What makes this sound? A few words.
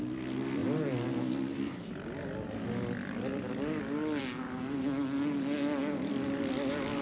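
dirt bike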